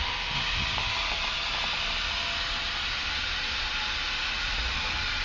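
Small electric fan running: a steady hiss of moving air with a faint hum.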